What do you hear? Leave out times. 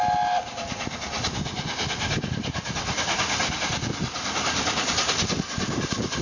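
LNER Peppercorn A1 Pacific steam locomotive 60163 Tornado running in with its train, steam exhaust and wheel noise.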